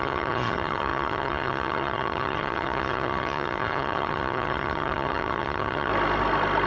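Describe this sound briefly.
Steady hum of running aquarium equipment: an even hiss with a thin, constant whine that does not change.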